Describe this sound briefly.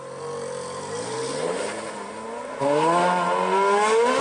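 Ferrari F430 Scuderia's V8 accelerating hard, its pitch climbing through several quick upshifts with short drops between gears.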